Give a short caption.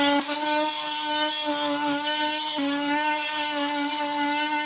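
Ryobi 18V One+ cordless oscillating multi-tool buzzing steadily as its blade cuts through drywall.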